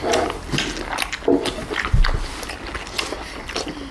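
Whole unpeeled oranges being bitten into and their peel torn and chewed, heard as irregular sharp wet clicks and crunches.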